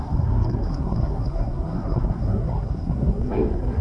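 Steady low rumble of wind buffeting the microphone, with faint voices now and then.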